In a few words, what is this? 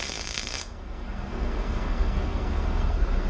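welder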